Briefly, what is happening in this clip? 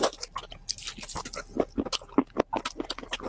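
Close-miked eating sounds from a braised pig's head: wet tearing of the meat by gloved hands and chewing, with many short sharp smacks and clicks.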